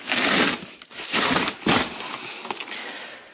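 Crinkle-cut shredded paper packing filler rustling and crackling as hands dig through a cardboard box and pull a shrink-wrapped box out of it. It comes in several irregular bursts that die down near the end.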